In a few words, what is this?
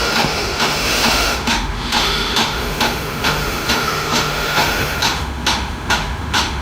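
ticking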